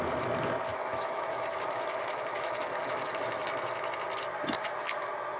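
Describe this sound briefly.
Sieg SX2P mini milling machine running with an indexable face mill cutting across an aluminium block, a steady motor whine with a fast chatter of the cut.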